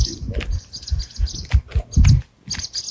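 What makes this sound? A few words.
birds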